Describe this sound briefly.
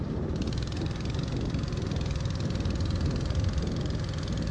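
Wooden fishing boat's engine running steadily.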